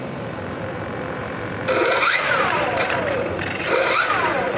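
Radio-control steering servo whining in two short bursts as it swings the nose wheel, one about two seconds in and one about four seconds in, with a falling whine in each. A steady hiss comes before the first.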